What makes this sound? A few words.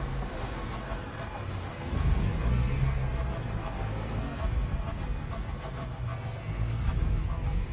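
truck engine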